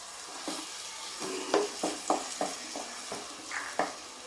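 Wooden spatula stirring onions and capsicum in a kadai, scraping and knocking against the pan about ten times over a faint sizzle of frying.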